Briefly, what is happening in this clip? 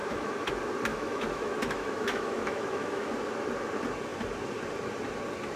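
A steady mechanical hum like a fan or air conditioner running.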